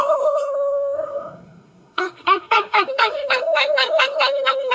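Monkey calls: one long, steady whining call, then after a brief pause a rapid run of short rising-and-falling calls, about four a second, with a second held call running under them.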